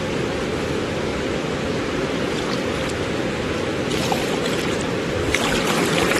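Steady rush of river water, with the splashing of a person wading through it in waders, strongest about four and five and a half seconds in.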